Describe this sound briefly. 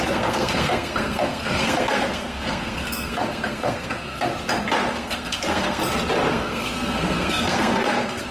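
Metal drawer-handle parts being worked at a factory bench machine.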